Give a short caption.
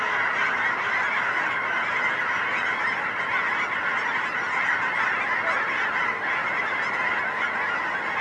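A large flock of geese honking as they circle overhead: a dense, steady chorus of many overlapping calls with no break.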